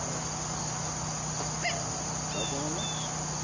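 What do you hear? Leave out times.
Steady, high-pitched chorus of late-summer insects, such as crickets, droning without a break.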